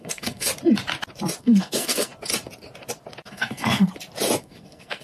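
A person eating noodles with chopsticks: short slurping and chewing sounds in quick succession.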